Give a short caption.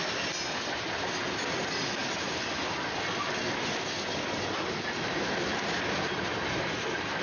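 Diesel freight locomotive's air horn blowing at a grade crossing in blasts.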